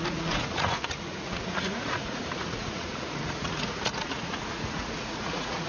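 Steady rushing of river water, with scattered sharp crackles and snaps over it, a cluster about a second in and single ones near two and four seconds in.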